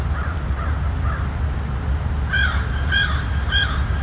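A bird calling three times in quick succession in the second half, after a few fainter calls near the start, over a steady low rumble.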